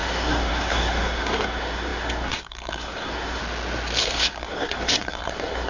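Handling of a copper wire coil and a clamp-on current probe, with a single sharp click a little before the middle. About two-thirds of the way through comes a quick cluster of small clicks as a lighter is struck and lit to heat a copper-to-steel thermocouple junction.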